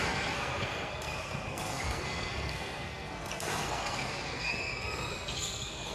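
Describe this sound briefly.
Badminton play: irregular sharp hits of rackets on the shuttlecock, with short high squeaks of court shoes on the floor.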